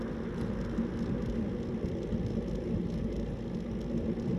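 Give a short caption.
Riding noise from a road bike moving at about 12 mph: steady wind rumble on the bike-mounted camera's microphone mixed with tyre and road hum.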